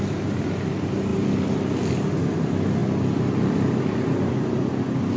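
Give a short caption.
Steady low rumble of distant engines, slowly growing louder.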